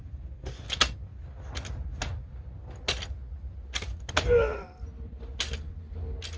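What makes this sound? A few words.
hand truck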